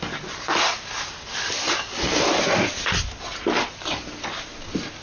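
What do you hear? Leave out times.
Rustling of a football jersey being handled and fed through a picture frame, in soft, irregular rustles with a few light knocks.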